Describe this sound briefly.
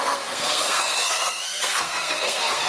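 Bamix immersion hand blender with its multi-blade pulsed in many short bursts, chopping chickpeas into hummus.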